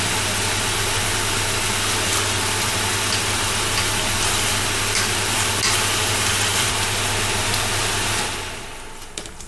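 Steady electric motor hum with an even hiss, like a kitchen fan running, that cuts off about eight and a half seconds in. One sharp clack of a utensil on cookware about five and a half seconds in.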